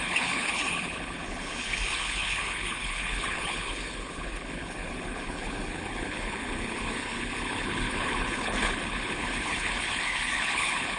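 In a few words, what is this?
go-kart engine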